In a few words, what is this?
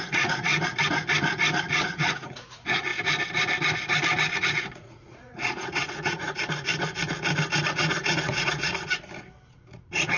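jeweler's saw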